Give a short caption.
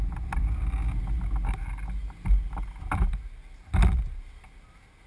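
A go-kart being pushed by hand over pavement, its rolling and jolts coming through the kart-mounted camera as a heavy low rumble with several knocks and thumps.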